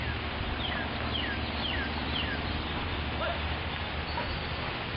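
A small bird calling in a steady series of short chirps that slide downward, about two a second, over a steady low hum.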